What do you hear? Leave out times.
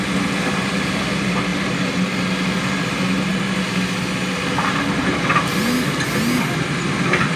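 Heavy diesel engines of a crawler excavator and dump trucks running steadily, with a few short knocks.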